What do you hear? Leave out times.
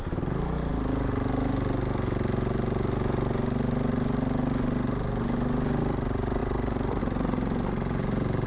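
KTM 390 Adventure's single-cylinder engine running under way on a rough road, its revs rising and falling.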